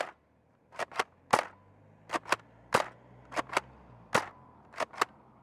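Nerf Eaglepoint dart blaster being primed and fired again and again: sharp plastic clacks come in repeating groups, a quick double clack then a single pop, about every second and a half, four or five times over.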